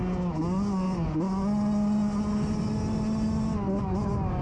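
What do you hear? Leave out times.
Kawasaki KX85's two-stroke single-cylinder engine running under way, its pitch climbing and dropping again and again as the throttle is worked through the gears, with rushing wind on the microphone.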